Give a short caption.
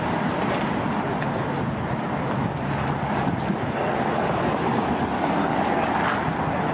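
Steady street traffic noise, with people talking in the background.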